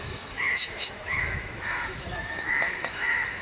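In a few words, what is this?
crow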